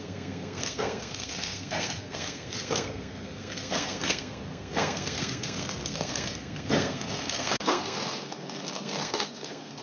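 Plastic courier mailer bag and clear polythene packet crinkling in irregular rustles as they are handled and opened.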